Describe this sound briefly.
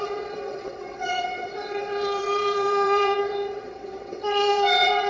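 Horn show on the air horns of CFR locomotive 64-0920-0.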